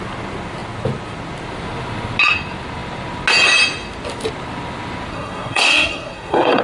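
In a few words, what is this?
metal clinks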